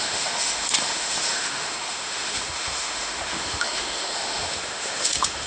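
Steady rush of flowing river water, with two short sharp clicks, one about half a second in and one near the end.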